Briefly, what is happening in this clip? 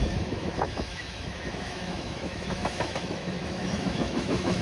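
A freight train of loaded tank cars rolling past close by: a steady rumble of steel wheels on rail with repeated clickety-clack of wheels over rail joints.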